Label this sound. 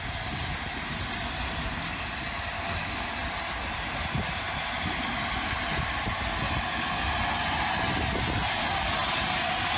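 steam locomotive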